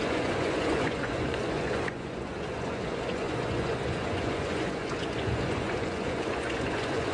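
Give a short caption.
Heavy rain drumming steadily on a corrugated metal roof, a dense even patter with a few slight dips in level.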